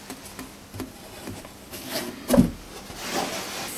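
Mostly near silence, with a few faint taps of MDF pieces being handled and one soft thud about two and a half seconds in as an MDF panel is set into the rebate of an MDF frame.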